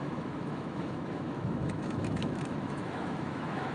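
Steady road and engine noise inside a moving car's cabin, a low rumble with a few faint clicks.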